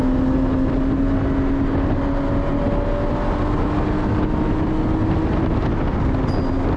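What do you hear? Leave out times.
BMW E46 3 Series engine pulling hard, heard from inside the cabin: a loud, steady drone whose pitch climbs slowly under acceleration.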